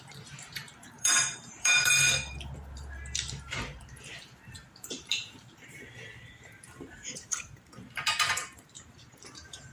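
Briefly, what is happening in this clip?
Intermittent clinks and knocks of tableware on a glass-topped table, mixed with slurping and chewing as a child eats noodles.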